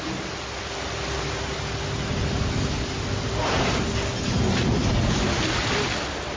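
Rushing noise of wind and rough sea, swelling to a loud wash of water about four to five seconds in. A faint steady hum lies beneath it until about four seconds in.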